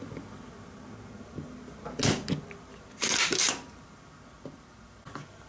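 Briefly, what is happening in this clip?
Spring-loaded desoldering pump (solder sucker) pulling solder from circuit-board joints.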